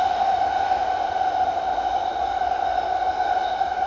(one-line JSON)
{"title": "Trip - London Waterloo to Wigmore Hall - Trip from London Waterloo to Wigmore Hall", "date": "2016-03-15 10:09:00", "description": "Start: Jubilee Line Northbound platform at London Waterloo underground station.\n00:01:00 One train arrives and leaves\n00:02:30 Another train comes. I get on.\n00:04:27 Arrives at Westminster\n00:05:20 Leaves Westminster\n00:06:40 Arrives at Green Park\n00:07:15 Leaves Green Park\n00:08:30 Arrives Bond Street. I get off.\n00:09:00 Another train arrives at the Southbound platform\n00:09:30 Escalators (1)\n00:10:15 Escalators (2)\n00:11:00 Ticket barriers\n00:11:22 Stairs to Oxford Street\n00:11:45 Walk onto Oxford Street\n00:12:30 Wait at crossing\n00:13:05 Crossing beeps. I don't cross.\n00:14:00 I cross\n00:14:10 Walk down the side of Debenhams\n00:15:00 Walking down Marylebone Lane, Henrietta Place, Welbeck Street\n00:16:00 Crossing Wigmore Street to Wigmore Hall", "latitude": "51.52", "longitude": "-0.15", "altitude": "30", "timezone": "Europe/London"}